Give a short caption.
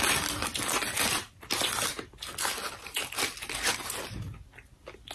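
Close-up chewing and crunching of fast-food breakfast.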